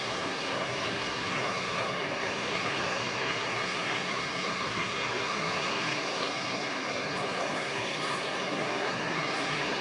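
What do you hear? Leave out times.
Jet airliner engines running steadily.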